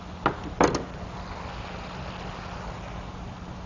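Two chef's-knife strikes on a plastic cutting board, chopping parsley, about half a second in and a third of a second apart. After them there is only faint room tone with a steady low hum.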